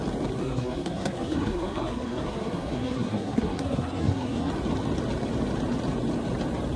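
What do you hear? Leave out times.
Live-steam G-scale model locomotive running on its track, a steady rush of steam and wheel noise.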